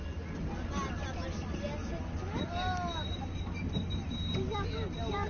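Steady low rumble of a moving tourist train, heard from an open-sided carriage, with children's voices over it.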